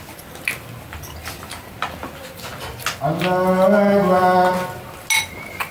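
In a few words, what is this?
cutlery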